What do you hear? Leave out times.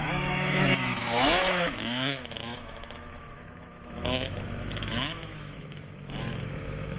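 Small 50cc two-stroke motocross bikes revving as they ride the track, the engine pitch rising and falling again and again through the gears and over the jumps.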